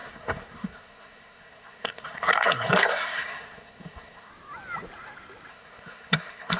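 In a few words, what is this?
water splashing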